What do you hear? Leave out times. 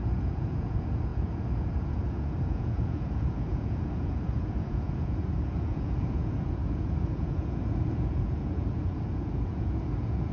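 Jet airliner engine and airflow noise heard inside the cabin by a wing engine during the descent to land: a steady, loud rush, deepest at the low end, with a faint steady whine over it.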